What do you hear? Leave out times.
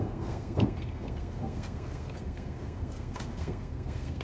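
Interior of a Class 185 diesel multiple unit under way: a steady low rumble of wheels on rails, with scattered clicks and knocks.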